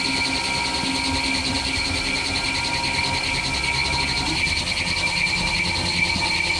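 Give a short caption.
Mazak Integrex mill-turn CNC machine running under flood coolant: a steady high-pitched whine over the hiss of coolant spray.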